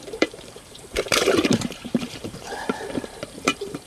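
Bluegill splashing and thrashing in a bucket of water for about half a second, with a sharp knock before it and another near the end.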